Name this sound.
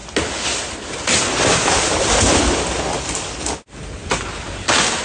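chopping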